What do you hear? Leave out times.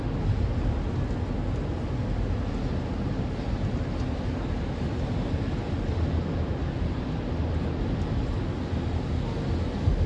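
Steady road noise inside a moving car's cabin: tyres rolling on a wet highway with a low engine and wind rumble.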